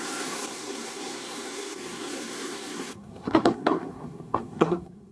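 A steady whirring noise for about three seconds that cuts off abruptly, then several sharp plastic knocks and clicks as a plastic lower bumper mount bracket is handled and fitted against a pickup's radiator support.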